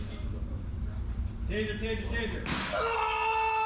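A TASER fires with one sharp pop about two-thirds of the way in. Right after it comes a man's long, steady yell as he takes the electric shock.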